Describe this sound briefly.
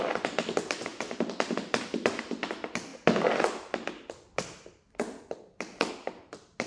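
Tap shoes striking the floor in an unaccompanied tap dance improvisation: fast runs of taps broken by short pauses.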